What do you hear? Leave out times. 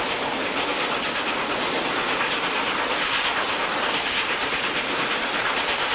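Norfolk & Western Class J 611, a 4-8-4 steam locomotive, under way, heard on board: a steady hiss of steam with the rumble and clatter of the train on the rails.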